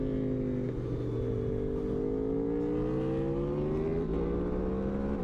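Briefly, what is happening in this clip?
Aprilia RSV4 Factory's V4 engine through a Yoshimura exhaust, heard from the rider's seat over wind rush.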